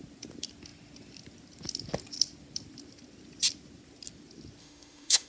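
Dwarf hamster nibbling and cracking seed husks: faint scattered crackles and clicks, with a sharper crack about three seconds in and two more in quick succession near the end.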